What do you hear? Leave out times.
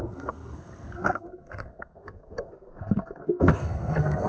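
Small pneumatic grinder running underwater off a scuba regulator, its exhaust air bubbling and gurgling loudly as the bit cuts into rock.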